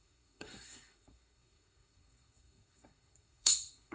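Small handling sounds of wires being worked into a lever-type push-in wire connector: a brief rustle about half a second in and a few faint ticks, then one sharp click shortly before the end as a connector lever snaps shut.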